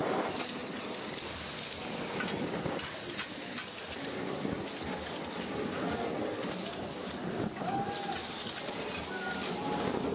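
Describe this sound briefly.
Beef cubes and crinkle-cut fries sizzling on a flat-top griddle, with the steady hiss of a handheld butane torch flaming the steak.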